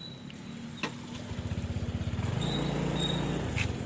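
Motorcycle engine running as the bike rides along, its pulsing note getting louder from about one and a half seconds in. A single sharp click about a second in.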